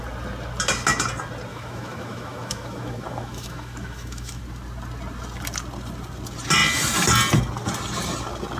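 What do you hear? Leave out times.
Boiled spaghetti being lifted out of a stainless-steel pan of water with a pasta server and moved into a metal colander.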